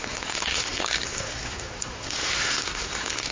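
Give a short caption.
Water poured from a bottle onto the charred logs of a campfire to douse it, splashing and spattering, with a few sharp crackles.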